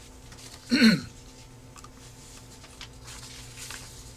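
One brief spoken syllable with falling pitch about a second in, then quiet studio room tone with a steady low electrical hum and faint rustling.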